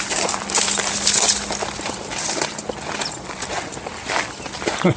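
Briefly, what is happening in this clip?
Footsteps on a dirt path strewn with gravel and broken asphalt: faint, uneven crunches and scuffs.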